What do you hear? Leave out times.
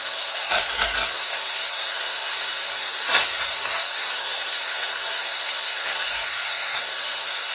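Heat gun running steadily, blowing hot air in an even rushing hiss, with a few soft low bumps.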